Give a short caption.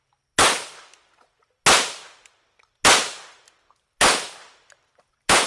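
Walther-made Colt Government Model 1911A1 .22 Long Rifle pistol firing twelve shots, each a sharp crack that dies away quickly.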